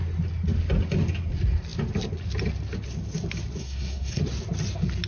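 Gloved hands handling a steel locking hub while spreading grease on its teeth: scattered small clicks and rustles, with a duller knock about a second in, over a steady low hum.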